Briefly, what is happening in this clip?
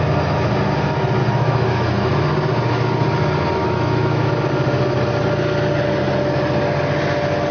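A pair of diesel helper locomotives passing, their engines running with a steady heavy drone as they shove at the rear of a heavy coal train.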